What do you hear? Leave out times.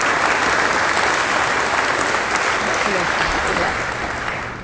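Audience applauding.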